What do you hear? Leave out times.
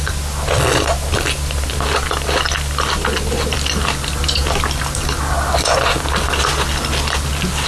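Mouth sounds of eating fruit hwachae (Korean fruit punch) from a wooden spoon: chewing soft fruit in syrup, with many quick, wet clicks. A steady low hum lies underneath.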